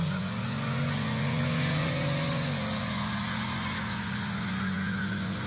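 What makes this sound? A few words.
car engine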